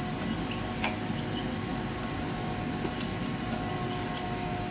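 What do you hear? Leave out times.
Steady high-pitched insect trill, unbroken throughout, with a few faint short chirps now and then.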